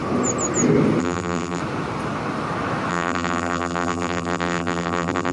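Steady distant traffic rumble, with three quick, thin, high bird notes about half a second in.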